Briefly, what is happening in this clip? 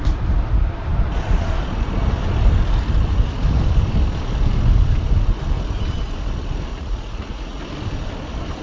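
Wind buffeting the microphone while riding a bicycle along a path: a loud, uneven low rumble.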